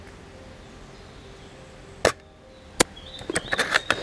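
Airsoft gunfire: two sharp single shots about three-quarters of a second apart, then a fast, irregular run of snaps and clicks near the end.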